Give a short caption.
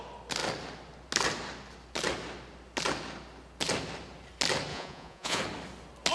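Honor guard color team marching in step across a stage.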